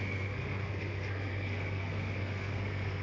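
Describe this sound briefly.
A river car ferry's engine running steadily under way, a constant low drone heard from on board.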